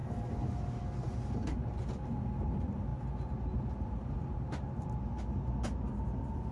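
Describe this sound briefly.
Cabin noise of an N700A Shinkansen bullet train heard from inside the Green car: a steady low rumble of the train running on the line, with a faint whine and a few sharp clicks.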